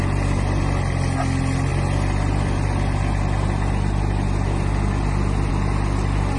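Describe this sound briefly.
Mini excavator's diesel engine running steadily while the machine digs soil.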